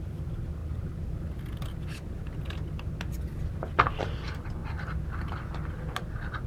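Scissors cutting a paper plate: faint snips and scratchy paper sounds, with a louder pair of snips about three and a half seconds in.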